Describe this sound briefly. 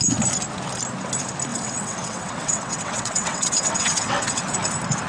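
Vizslas running and playing on sand, with collar tags jingling and paws scuffing in quick, irregular clicks, plus a couple of dull thumps.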